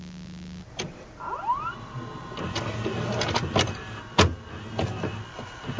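Glitching body-camera audio: a steady low electrical hum, then a brief rising whine about a second in, and scattered crackles and clicks of signal break-up, the sharpest about four seconds in.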